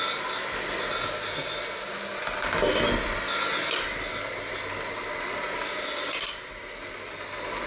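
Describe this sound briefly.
Electric hand mixer with spiral dough hooks kneading a stiff dough in a stainless steel bowl, its motor running steadily with some clatter of the hooks against the bowl.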